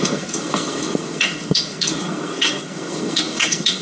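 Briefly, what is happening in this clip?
Hands tossing raw fish chunks in breading mix in a plastic container: scattered light clicks and taps of fingers and fish against the plastic, at irregular intervals.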